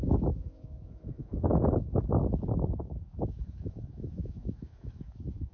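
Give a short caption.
Wind buffeting the microphone.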